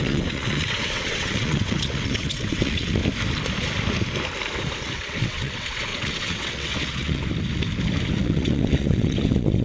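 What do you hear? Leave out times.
White shepherd dogs running and splashing through shallow lake water, with sloshing and splashing that swells and eases as they chase, over a continuous low rumble.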